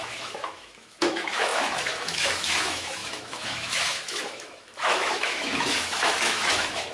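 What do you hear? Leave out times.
Water streaming over a person's head and hair and splashing as shampoo is rinsed out.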